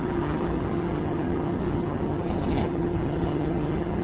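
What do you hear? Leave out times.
Steady low mechanical hum with a constant tone.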